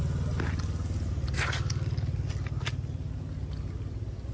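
A steady low rumble runs throughout, with a few light clicks and rustles from a small plastic drink bottle being handled.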